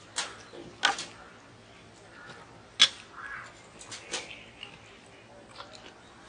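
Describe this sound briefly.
Eating rice by hand from stainless steel plates: scattered sharp taps and clicks of fingers on the metal plates as the rice is mixed and scooped.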